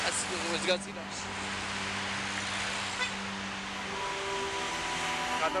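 Steady road traffic noise from cars on a busy multi-lane city road, with a long held tone running from the start until about four seconds in.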